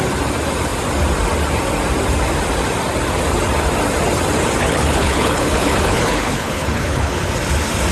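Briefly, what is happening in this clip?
Mount Washington Cog Railway train noise.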